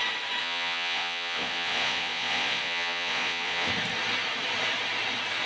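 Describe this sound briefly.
Vertical band sawmill ripping lengthwise through a log: a loud, steady sawing noise.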